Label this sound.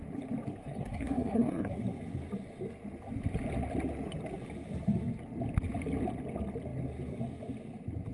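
water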